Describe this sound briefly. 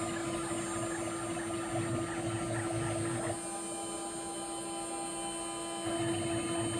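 CNC milling machine spindle running with a steady hum-like whine as a small end mill cuts a bait cavity into an aluminum mold block.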